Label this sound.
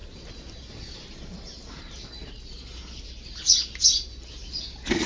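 bird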